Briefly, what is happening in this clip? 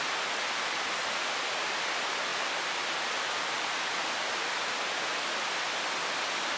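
Waterfall: water pouring down a steep rock face, a steady, even rush of water.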